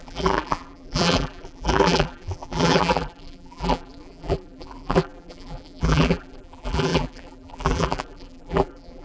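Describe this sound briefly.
Biting and chewing hard freezer frost chunks, close to a clip-on microphone: an irregular run of crisp crunches, some louder bites among softer chewing crunches.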